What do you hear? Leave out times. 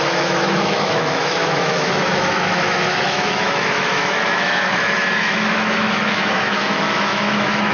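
A pack of IMCA Sport Compact race cars, four-cylinder front-wheel-drive compacts, running hard on a dirt oval on a restart.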